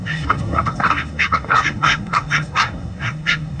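Several ducks quacking, many short calls in quick, irregular succession, over a steady low hum.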